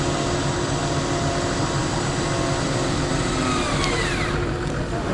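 Electric winch on a bogged Toyota Land Cruiser whining steadily over the running engine as it works to pull the truck out of the mud; the whine drops out for about a second near the end.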